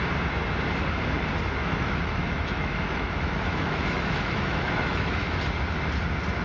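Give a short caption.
Steady running noise inside a passenger train carriage travelling at speed: wheels rolling on the rails with a low rumble, plus a faint high whine.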